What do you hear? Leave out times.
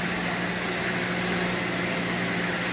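Cornmeal-dredged okra frying in a pot of hot oil: a steady sizzling hiss, over a constant low hum.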